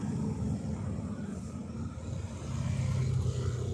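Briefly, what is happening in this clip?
A motor vehicle passing on a nearby road.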